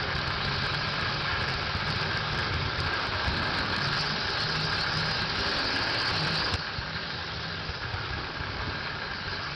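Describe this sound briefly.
Model train running on three-rail tubular track, heard up close from the camera car being pushed along it.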